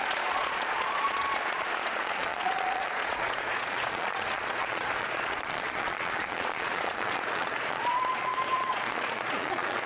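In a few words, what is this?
applause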